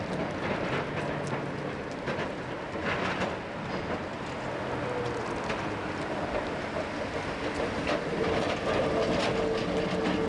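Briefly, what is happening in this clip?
Gotha two-axle tram from the 1950s passing on street track, its wheels clattering over rail joints and points.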